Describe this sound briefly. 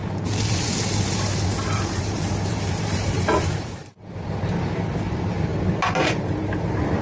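Bread slices sizzling on a hot griddle as they are turned over with a knife.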